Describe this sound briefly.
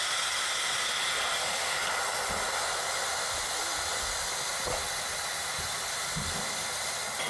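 Air hissing steadily out of a loosened air-release screw on top of a NuvoH2O Manor Trio whole-house filter housing, purging trapped air as the housing fills with water.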